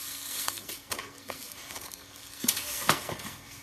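Bubble wrap crinkling and rustling as a wrapped handheld car vacuum cleaner is handled and pushed into its cardboard box. Several sharp knocks of the packaging come through, the loudest about three seconds in.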